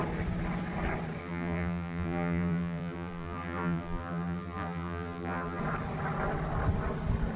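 A steady low motor hum that fades out near the end.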